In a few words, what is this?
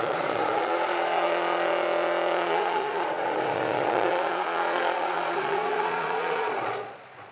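car engine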